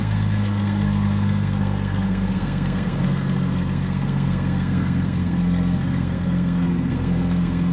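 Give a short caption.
Turbocharged Jeep Cherokee XJ engine running at a steady speed.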